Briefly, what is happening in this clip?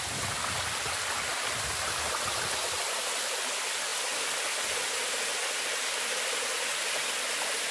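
A small stream of water running and splashing down over rocks and gravel in a steady rush.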